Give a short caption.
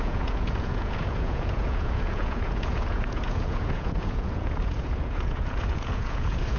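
Wind buffeting a helmet-mounted GoPro at speed on a Pivot Firebird mountain bike, over the tyres rolling on gravel and dirt, with scattered clicks and rattles from the bike.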